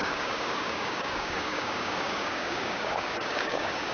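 Small river running over rocks: a steady rush of flowing water.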